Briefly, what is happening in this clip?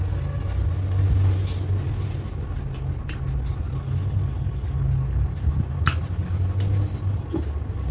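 Close-miked chewing and mouth sounds of a person eating, with a steady low rumble and a few sharp clicks.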